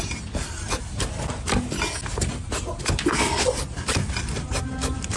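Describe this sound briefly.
Cleaver-like hoof-trimming blade cutting and paring a donkey's hoof.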